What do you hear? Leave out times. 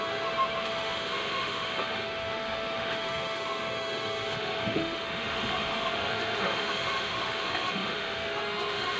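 Sawmill band saw running steadily with a constant hum as pulai wood boards are fed through the blade and sawn.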